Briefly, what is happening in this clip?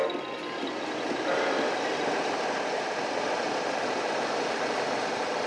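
Air-horn blast from an RC model truck's sound module.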